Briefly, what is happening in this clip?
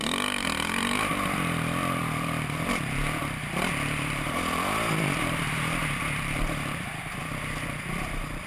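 Dirt bike engine revving hard and easing off over and over as it is ridden on a steep dirt track, heard from a helmet-mounted camera.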